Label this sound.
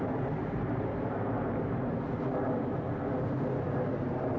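airplane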